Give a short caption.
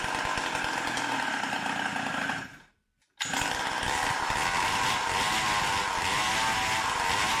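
Samurai 40cc two-stroke mini-bike engine running and being blipped, its pitch wavering up and down without revving out freely, which the owner puts down to ignition timing still set too late.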